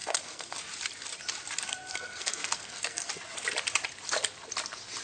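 Cattle dog rooting with its nose in wet mud, making irregular short wet snuffles and squelches.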